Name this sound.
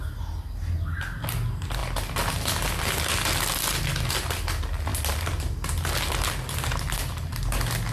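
plastic bag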